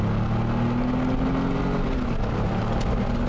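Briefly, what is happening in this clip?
Ford Bronco's engine accelerating hard from a launch on gravel.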